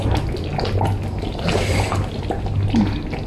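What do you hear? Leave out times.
Thick groundnut stew being stirred with a wooden spoon in a metal pot: wet squelching and sloshing, with a few sharp knocks of the spoon against the pot.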